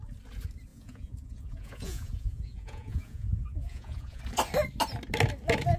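A few sharp coughs about four and a half seconds in, over a low steady rumble.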